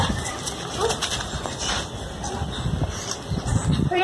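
A short cry right at the start, then a lower stretch of faint low thumps and scuffling.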